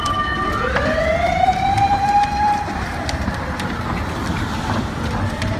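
Emergency vehicle siren wailing: its tone rises about half a second in, holds, sinks, then rises again near the end. Scattered sharp cracks sound over it.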